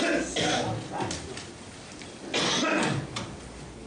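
A woman coughing close to a microphone: a quick run of coughs at the start and a second bout about two and a half seconds later.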